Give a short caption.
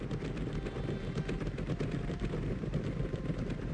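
A herd of horses galloping: a loud, dense rumble of many overlapping hoofbeats.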